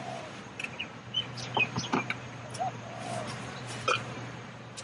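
A steady low hum with a few short sharp clicks and knocks, and a faint short bird chirp repeated twice.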